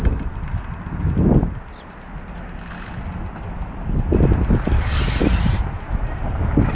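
Spinning reel being cranked, its gears and handle turning with a fine ticking as line is wound in against a hooked fish.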